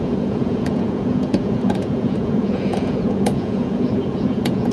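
Lock pick working the pins of a six-pin Yardeni euro profile cylinder under a tension wrench: light, irregular metallic clicks spaced a second or so apart, the sharpest about three seconds in, over a steady low hum.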